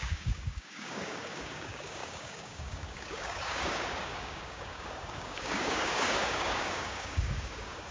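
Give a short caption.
Small sea waves washing up a gravel beach and draining back.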